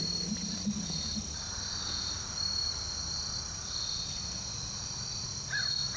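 Crickets chirping steadily in a high-pitched field chorus: one continuous tone with a second, pulsing trill beneath it. A bird's call starts right at the end.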